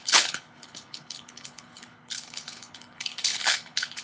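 Trading-card pack wrapper crinkling and cards sliding against one another as a pack is handled and opened, in short crisp swishes. The loudest swishes come just after the start and shortly before the end, with a quieter stretch in between.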